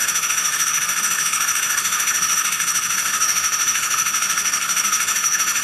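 Starpower two-piston gamma-type Stirling engine running on its alcohol burner, with a steady, rapid, high-pitched clatter from its pistons and flywheel linkage.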